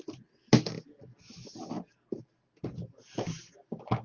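Small metal-framed trading-card case being opened and handled: a sharp click a little under a second in, then scraping and sliding noises with a few light knocks as a cased card is slid out.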